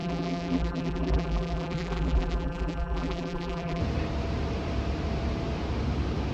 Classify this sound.
Soundscapes > Urban